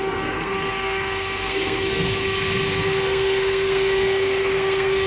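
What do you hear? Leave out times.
Battery-powered leaf blower running with a steady whine over the rush of air as it blows snow off a car.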